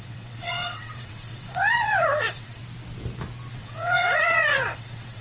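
Newborn Maine Coon kitten crying in about five short, faint, high mews that rise and fall in pitch, the two longest about one and a half and four seconds in, while a feeding tube is in its mouth. The crying is taken as the sign that the tube is not in the lungs.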